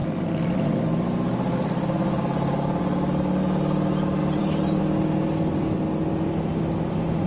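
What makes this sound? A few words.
car engine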